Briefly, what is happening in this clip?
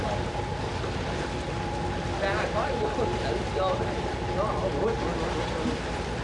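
A barge's engine running steadily at low speed while the barge is being brought in to moor, over a steady hiss of wind and rain. Faint voices call out now and then.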